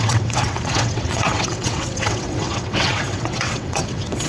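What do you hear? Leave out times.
A hand squishing and mixing a wet semolina and vegetable batter in a plastic bowl: irregular wet squelches with a few sharper clicks.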